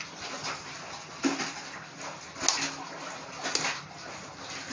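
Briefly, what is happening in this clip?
Eggs being cracked with the edge of a kitchen knife over a glass bowl.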